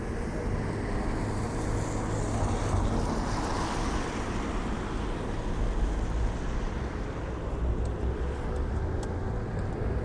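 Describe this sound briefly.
City street traffic at a wet crossing.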